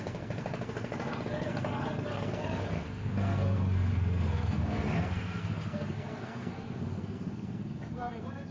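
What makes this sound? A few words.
motorcycle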